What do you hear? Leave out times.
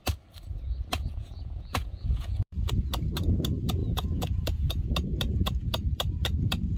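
Machete blade chopping into the husk of a green coconut.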